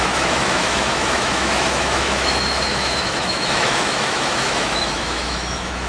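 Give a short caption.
An Indian Railways passenger train's coaches rolling past in heavy rain, a loud steady rush of wheel and rain noise.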